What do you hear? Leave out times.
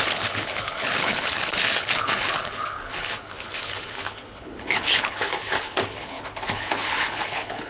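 Paper and plastic packaging handled by hand.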